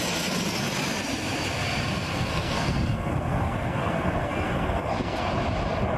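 Twin-turboprop airliner's engines running loud and steady, a dense roar of engine and propeller noise; the high hiss drops away about three seconds in.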